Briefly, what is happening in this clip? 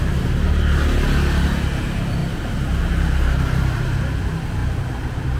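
Street traffic: motor vehicles passing close by on a busy road.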